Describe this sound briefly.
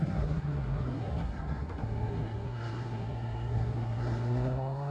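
Sport motorcycle's engine accelerating through the gears: the pitch climbs and drops back at each shift, several times over.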